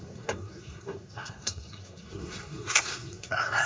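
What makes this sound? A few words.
rooster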